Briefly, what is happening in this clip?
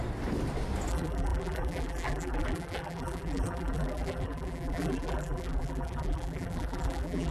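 Inside the passenger saloon of a Tatra T3A tram running along the track: a steady low rumble with frequent clicks and knocks from the wheels on the rails, and a faint steady whine.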